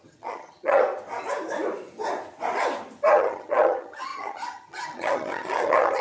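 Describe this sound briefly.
Several dogs barking.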